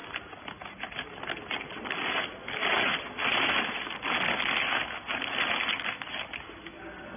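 Clear plastic bag crinkling and rustling in irregular bursts as it is pulled over a freshly compressed bale of wiper rags, loudest in the middle of the stretch.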